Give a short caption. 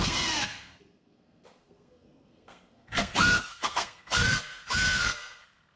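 GEPRC CineLog35 cinewhoop's brushless motors spinning up in short bursts while the drone rests on the floor.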